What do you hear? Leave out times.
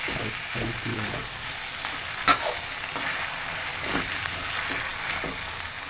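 Sliced onions, tomatoes and dried red chillies sizzling steadily as they sauté in oil in a stainless steel kadai, while a metal slotted ladle stirs them, scraping and clinking against the pan.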